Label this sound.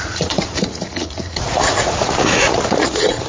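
hand tools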